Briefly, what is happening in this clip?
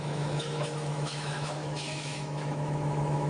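Automatic toilet-roll packing machine running.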